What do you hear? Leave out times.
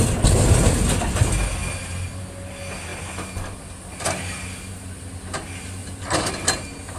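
Komatsu hydraulic excavator's diesel engine running steadily as it loads rock into a tipper truck.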